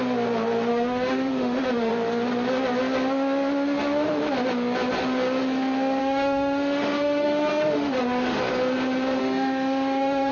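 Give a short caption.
Race car engine heard from inside the cabin, accelerating hard up through the gears.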